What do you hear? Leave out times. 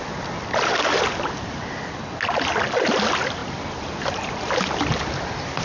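Hooked carp splashing at the surface close to the bank during the fight, in several short bursts.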